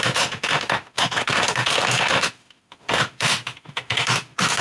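Computer keyboard typing: quick runs of keystrokes broken by short pauses, the longest a brief gap about two and a half seconds in.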